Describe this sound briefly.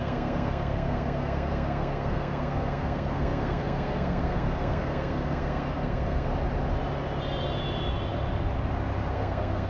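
Dense city road traffic heard from a moving motorbike: a steady engine hum underneath, with short vehicle-horn toots scattered throughout.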